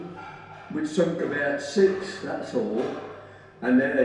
Defford SIGINT enclave and National Trust hist centre - 2009-03-26 174238 Defford airfield hist centre